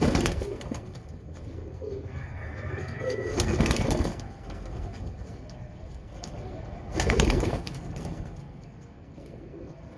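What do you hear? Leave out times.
Domestic fancy pigeons cooing, a low repeated burbling that goes on throughout.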